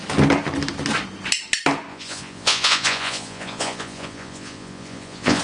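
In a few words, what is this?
rubbish bin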